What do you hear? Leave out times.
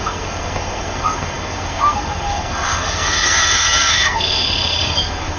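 Wetland birds calling.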